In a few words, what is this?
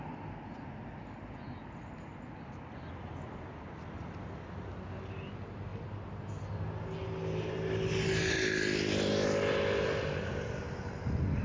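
vehicle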